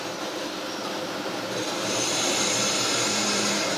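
Steady low background hiss with no distinct event, growing a little louder and brighter about halfway through.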